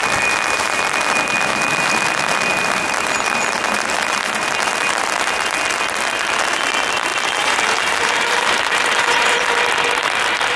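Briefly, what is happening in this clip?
Steady hiss of heavy rain with the whine of an Emirates Boeing 777's turbofan engines.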